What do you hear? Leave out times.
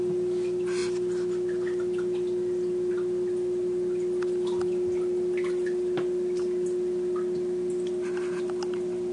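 Steady hum of a reef aquarium's pump running, one unchanging pitch with a few weaker lower tones beneath it, and scattered faint ticks.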